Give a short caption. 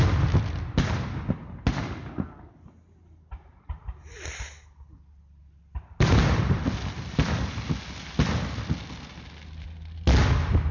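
Aerial firework shells bursting in quick succession.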